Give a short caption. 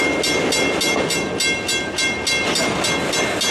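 Freight train of covered hopper cars rolling past: steel wheels rumble and clack over the rail joints. Over it, a grade-crossing bell rings steadily and rapidly.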